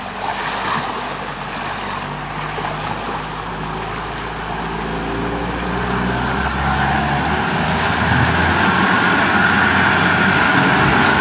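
Four-wheel-drive's engine labouring and revving steadily higher as it pushes through a flooded mud hole, with the wash of water around it. It grows louder over the last few seconds.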